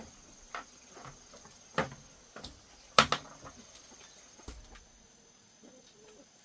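Crickets chirring in a steady high drone, with scattered clicks and knocks of chopsticks and bowls during a meal; the loudest click is about two and a half seconds in.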